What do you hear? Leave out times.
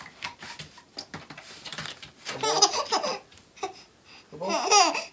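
Baby babbling softly.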